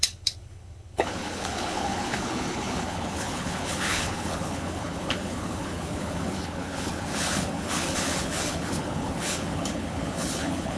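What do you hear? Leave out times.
Frogs deep-frying in hot oil: a steady sizzle with scattered pops, which the cooks take for the frogs' eggs bursting in the oil.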